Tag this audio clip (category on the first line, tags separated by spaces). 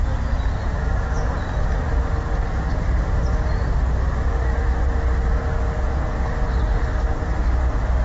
Soundscapes > Nature
natural-soundscape raspberry-pi nature phenological-recording soundscape meadow alice-holt-forest field-recording